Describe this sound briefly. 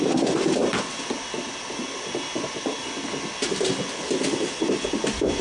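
Irregular rustling and scratching with a handful of sharp clicks, over a steady hiss.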